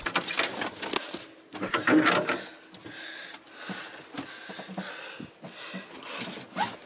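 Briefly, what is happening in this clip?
Cab windows of an International Harvester 1255 XL tractor being swung open: clunks and rattles from latches and glass frames.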